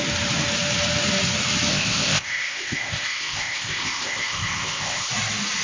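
Steady hissing background noise around running N-scale model train layouts, with a faint thin hum through it. The sound changes abruptly about two seconds in.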